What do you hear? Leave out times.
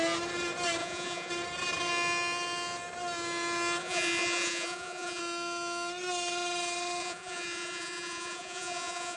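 CNC machine cutting metal: a steady, high-pitched, harsh ringing whine from the cutter over scraping noise. The pitch shifts slightly now and then as the cut changes.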